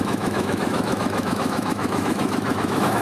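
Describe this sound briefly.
A small engine running steadily with a fast, rattling firing beat.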